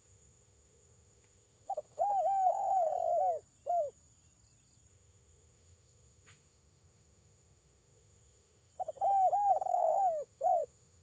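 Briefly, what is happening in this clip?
Spotted dove cooing.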